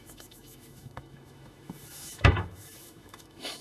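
Puppy play with stuffed toys on a hardwood floor: light scuffs, rustles and small clicks, with one loud dull thump about two seconds in.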